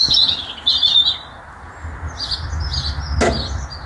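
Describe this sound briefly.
Songbirds singing in short, high phrases, several of them with notes falling in pitch, and scattered chirps between.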